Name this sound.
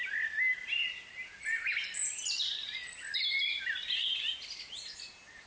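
bird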